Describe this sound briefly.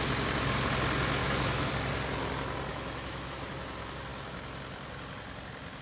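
Isuzu Elf truck's engine idling steadily.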